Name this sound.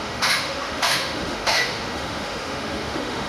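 metal clink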